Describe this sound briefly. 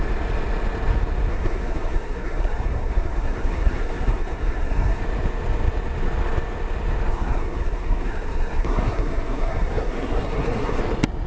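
Kawasaki Versys-X 300 parallel-twin motorcycle riding at road speed, its engine under steady wind rush on the helmet microphone.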